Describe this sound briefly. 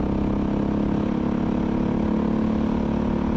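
KTM motorcycle engine running while riding, its pitch rising and falling with the throttle, with brief drops in pitch a few times.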